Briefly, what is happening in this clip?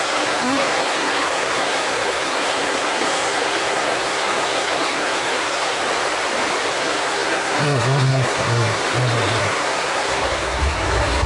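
Shallow river running over rocks, a steady rush of water.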